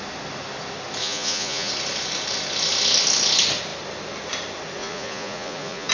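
Pulsed YAG laser welding machine firing on the work, heard as a high hissing noise that builds for about two and a half seconds and then stops, over the steady hum of the machine and its chiller. Two short sharp clicks follow.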